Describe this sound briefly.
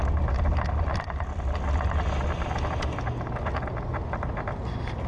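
Bicycle ride along a city street heard from the bike-mounted camera: a steady rush of wind and tyre noise.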